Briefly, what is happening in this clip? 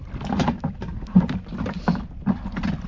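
Shallow seawater splashing and sloshing irregularly, with many short knocks and swishes.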